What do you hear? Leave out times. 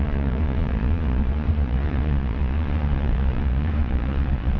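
Airbus A350-900's Rolls-Royce Trent XWB turbofan engines running as the airliner rolls along the runway: a loud, steady, deep rumble.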